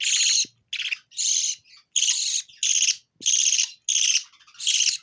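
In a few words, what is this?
budgerigar chick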